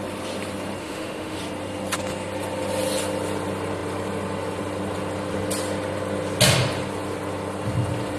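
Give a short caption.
Steady hum of a running laser hair removal machine, several steady tones together, with plastic bags crinkling and handling clicks over it.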